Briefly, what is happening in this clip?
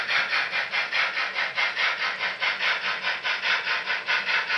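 OO gauge model steam locomotive's DCC sound decoder playing a steady, fast chuffing with a hiss.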